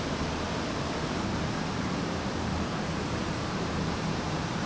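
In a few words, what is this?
meat on table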